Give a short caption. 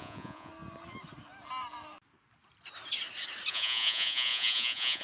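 A large flock of black-headed gulls calling over water: a dense, continuous din of many harsh, overlapping calls.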